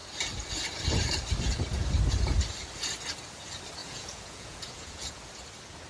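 A gust of wind buffets the microphone with a low rumble for about two seconds, starting about half a second in, over a steady rush of wind with crisp rustling and crackling of leaves.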